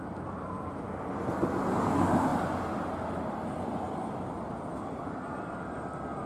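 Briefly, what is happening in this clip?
Fire engine siren, heard from the roadside.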